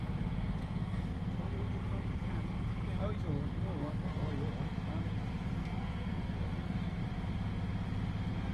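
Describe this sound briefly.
Heavy-haulage truck's diesel engine running steadily at low revs as the truck creeps slowly forward, a deep, even engine note.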